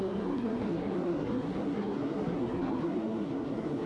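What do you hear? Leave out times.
Wind rushing over the microphone of a camera mounted on a hang glider in unpowered flight at about 40–50 km/h airspeed.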